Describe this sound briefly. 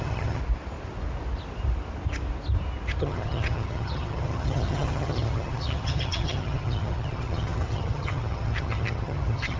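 Downy woodpecker pecking at a hanging wooden log feeder.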